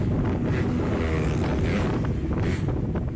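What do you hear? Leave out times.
Wind buffeting the microphone of a moving motorcycle, a loud, constant low rush, with the bike's engine and road noise underneath.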